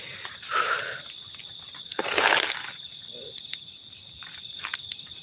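A steady high-pitched chorus of crickets and other night insects, with scattered light clicks and a short rustle about two and a half seconds in.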